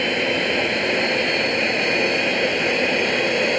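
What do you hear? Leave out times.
Soko G2 Galeb's single Rolls-Royce Viper turbojet running on the ground.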